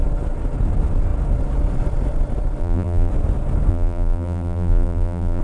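Royal Enfield Meteor 350's single-cylinder engine running steadily at highway cruising speed, with a low, fluctuating wind rush over the microphone.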